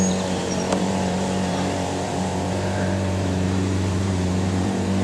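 Steady low mechanical drone of a running motor or engine, even in level throughout, with a brief faint tick about a second in.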